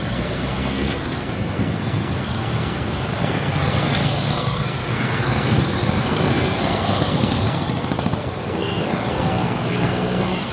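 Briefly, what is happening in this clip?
Busy city street traffic heard from among it: motorcycles, cars and auto-rickshaws running close by in a steady mix of engine and road noise.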